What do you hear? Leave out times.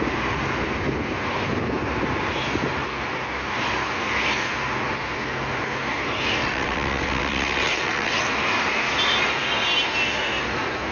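Car engine and tyre noise heard from inside a moving car in city traffic, steady throughout.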